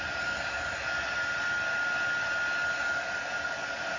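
Stampin' Up! embossing heat tool blowing steadily, a hiss with a constant high whine over it, as it melts white embossing powder on cardstock.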